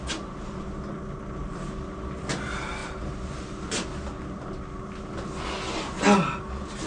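Knocks and clunks of a dirt bike being manhandled and wheeled about in a cramped space, over a steady low hum. About six seconds in there is a short, louder sound that falls in pitch.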